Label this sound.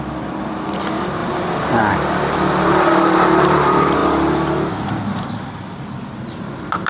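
vehicle, metal parts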